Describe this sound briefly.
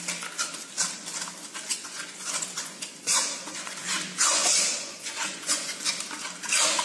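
Spatula stirring and scraping a thick spice paste around a metal wok, in many quick, irregular strokes against the pan.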